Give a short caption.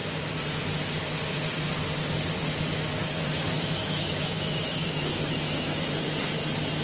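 Steady, loud drone of workshop machinery with a constant low hum, under TIG welding of a pipe socket joint.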